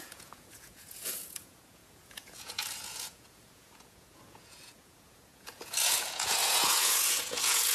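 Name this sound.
pouring beads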